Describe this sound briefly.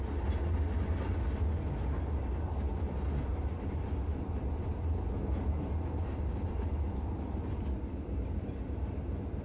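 Blackpool Balloon double-deck tram 700 running along the track, heard from inside just behind the driver's cab: a steady low rumble of the moving tram on the rails.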